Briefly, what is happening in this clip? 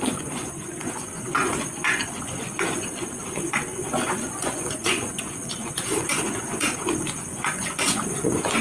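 Eating by hand from steel plates: irregular soft clicks and taps of fingers mixing rice against the metal, with chewing and mouth noises.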